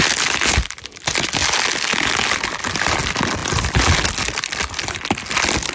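Plastic bubble wrap crinkling and rustling as it is unwrapped by hand, with a few sharper crackles and a short lull about half a second in.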